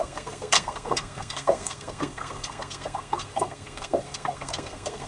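Irregular soft clicks and crinkles of small things being handled close to the microphone, several a second, over a faint steady low hum.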